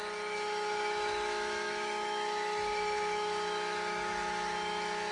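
Custom Atlanta Thrashers hockey goal horn sounding one long, steady chord of several tones, getting a little louder about half a second in.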